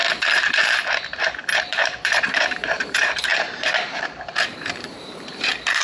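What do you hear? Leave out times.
Hands handling electrical wire and small crimp connectors.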